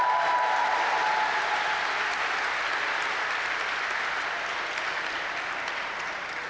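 Audience applauding, loudest at first and dying away over about seven seconds.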